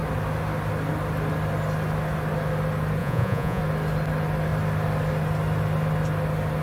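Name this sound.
motor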